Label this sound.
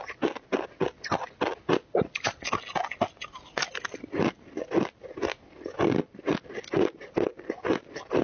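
ice crunching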